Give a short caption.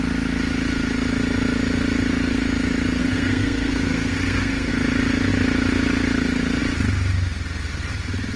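ATV engine running steadily under way, with wind and rattle from the ride.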